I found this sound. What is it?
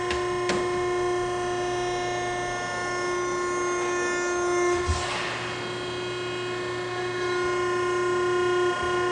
Soundscapes > Indoors
recorded the baler with my iPhone again at work. Who knows, maybe I'll do a 4th. But only if it was super full and could give a more interesting sound than these 3.
box, cardboard, crushing